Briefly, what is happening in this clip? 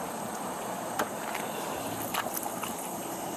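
Handling noise on a body-worn camera: clothing rubbing and rustling against the microphone, with metal jingling and sharp clicks from keys or cuffs, over a steady background hum.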